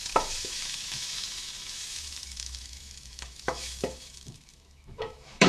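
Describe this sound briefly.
Dryad's saddle mushrooms and wild greens sizzling in hot butter in a frying pan, stirred with a wooden spoon that taps against the pan.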